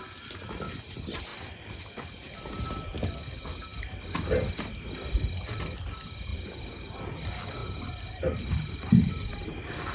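Crickets chirping steadily in a fast, even trill at night, with a few faint low knocks in the background.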